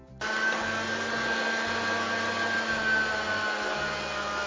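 Electric meat grinder starting about half a second in and running steadily with a motor whine, grinding pieces of pork fat through a coarse plate.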